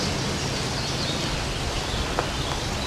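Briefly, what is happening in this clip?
Steady outdoor ambience: an even hiss over a low rumble, with faint bird chirps now and then.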